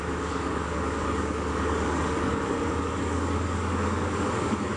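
Diesel engine of a British Rail Class 43 HST power car running as the power car moves slowly past at close range: a steady deep rumble that grows a little louder about three seconds in.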